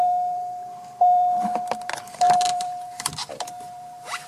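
Dashboard warning chime of a 2005 Chevrolet Cobalt sounding with the ignition switched on: one steady tone that strikes and fades, four times about every 1.2 seconds. Light clicks and knocks come between the chimes.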